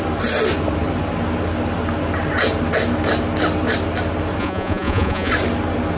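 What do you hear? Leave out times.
A woman's allergic sneezing fit, stifled behind her hand.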